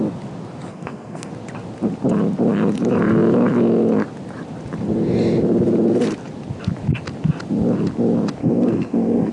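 Tabby cat eating a rat, crunching through it with sharp cracks, the loudest about seven seconds in. Low rumbling growls from the cat come in four stretches of a second or two between the crunches.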